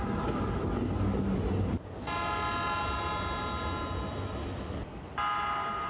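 Keikyu electric commuter train's horn: a held horn tone over the rumble of a running train, then, after an abrupt cut, a long steady horn blast of about three seconds. Another horn blast begins about five and a half seconds in.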